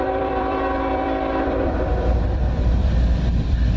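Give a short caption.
Nathan K5HLL five-chime air horn on a GE ES44AC diesel locomotive sounding long blasts for a grade crossing.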